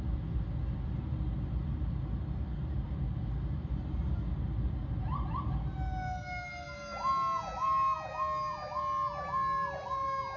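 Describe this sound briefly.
Fire ladder truck sounding its sirens as it drives by.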